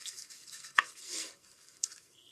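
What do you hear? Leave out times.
Washing powder being poured into a shallow basin of water with a soft sandy hiss.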